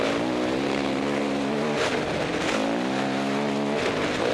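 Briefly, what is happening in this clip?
Dirt bike engine heard from the rider's seat, revving up and down over and over as the rider works the throttle and gears. Under it runs a steady rush of wind noise.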